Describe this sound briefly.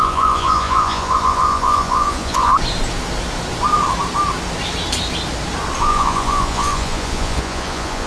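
A bird's faint trilling call, heard outdoors.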